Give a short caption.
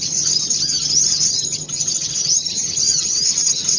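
A dense chorus of small birds: many high, short chirps and quick pitch sweeps overlapping without a break.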